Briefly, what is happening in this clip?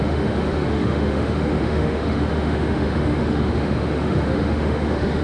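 Steady drone of factory machinery: an even noise with a strong low hum underneath.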